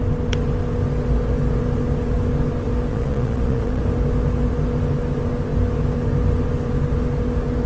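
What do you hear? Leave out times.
Steady background hum: a low rumble with two constant tones held throughout.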